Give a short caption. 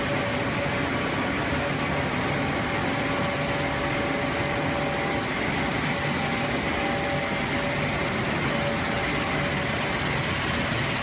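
Wood sawdust pellet production line machinery running: a loud, steady mechanical din with a constant whine, over the rattle of pellets moving on the conveyors.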